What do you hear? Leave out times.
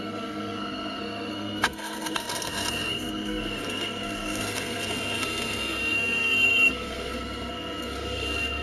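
Radio-controlled model Hitachi 870 excavator working: a steady high motor whine that wavers and dips in pitch as the arm and bucket move.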